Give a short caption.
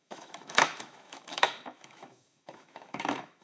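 Clear plastic blister packaging being handled, with a few sharp clicks and knocks and some rustling between them.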